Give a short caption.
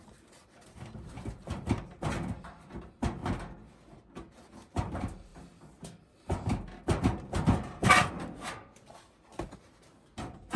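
Sheet-metal body of a Suburban RV propane furnace being worked and slid out of its outer housing: irregular metal scraping, rattling and knocking as it catches on a lip.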